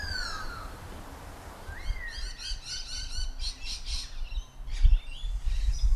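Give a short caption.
Several birds calling: repeated short downward-sweeping whistles and higher chirps.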